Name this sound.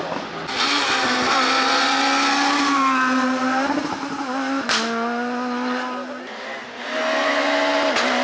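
rally car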